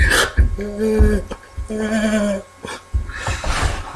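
A man's voice humming two short held notes without words, among low knocks from the handheld camera being moved, and a breathy rush of air a little after three seconds in.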